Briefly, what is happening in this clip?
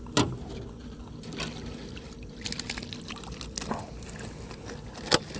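Wire fish basket handled over the side of an aluminium boat as a caught sunfish goes in: a few sharp metal clinks and knocks.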